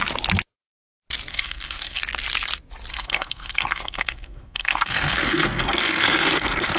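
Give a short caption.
A run of short clips joined by abrupt cuts.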